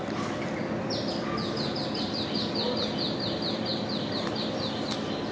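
A bird calling: a rapid run of short, high notes, each sliding down, about five a second, starting about half a second in and lasting some four seconds. A steady low hum and a few faint clicks lie under it.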